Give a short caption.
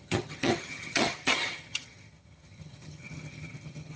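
Sharp knocks and taps from hand work on a piassava broom at a workbench.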